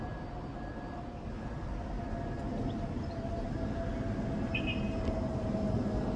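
Distant vehicle hum: a steady whine that slowly falls in pitch over a low rumble, growing gradually louder. A bird chirps briefly about four and a half seconds in.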